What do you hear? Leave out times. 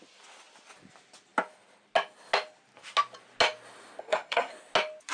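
Drill press running and boring into a strip of reddish hardwood.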